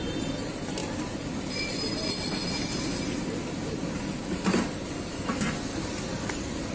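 A high metallic squeal held for about a second and a half over steady street background noise, followed by a sharp knock about four and a half seconds in.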